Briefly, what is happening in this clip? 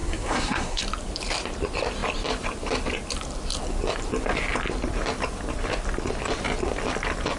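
Close-miked chewing of a mouthful of string bean adobo, liver, fried tilapia and rice eaten by hand, with dense, irregular wet clicks and smacks of the mouth.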